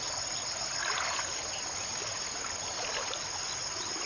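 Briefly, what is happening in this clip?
Steady high-pitched insect chorus, with soft water sloshing and a few small splashes from wading through shallow stream water.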